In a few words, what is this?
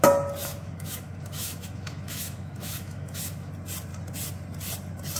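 knife shredding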